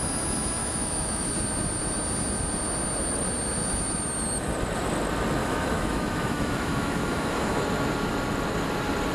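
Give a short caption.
Electric motor and propeller of an RC FPV aircraft running steadily in flight, a whine over a constant rush of air.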